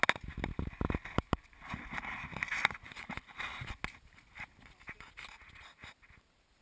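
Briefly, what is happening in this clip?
Handling noise from a GoPro camera being moved and turned around.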